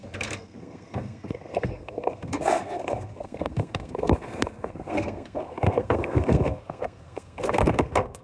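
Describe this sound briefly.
Irregular clicks, knocks and clatter of hand tools and a battery hold-down strap being worked on a car battery, with handling noise mixed in.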